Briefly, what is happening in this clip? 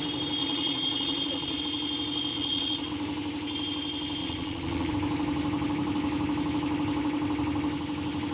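Air compressor running with a steady hum while a paint spray gun hisses.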